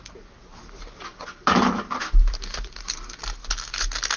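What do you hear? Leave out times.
Foil trading-card pack wrapper being handled and torn open, crinkling and crackling.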